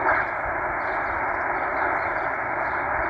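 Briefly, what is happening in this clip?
Tecsun H-501x shortwave receiver in upper sideband mode giving out steady static hiss as it is tuned down between stations.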